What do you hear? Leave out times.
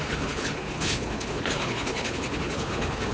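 A coloured pencil scratching and rubbing on paper as it draws and fills in small patches, with a few light taps along the way.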